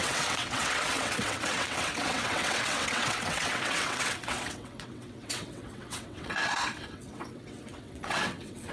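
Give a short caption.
Kitchen work at the stove and counter.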